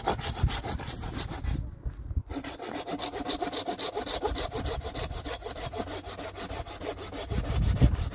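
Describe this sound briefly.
Hand saw cutting through a tree branch in quick, steady back-and-forth strokes, with a couple of short pauses.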